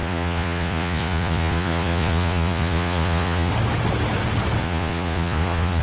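Steady rush of fast-flowing muddy floodwater, an even noise with a strong low rumble and a few faint ticks of rain.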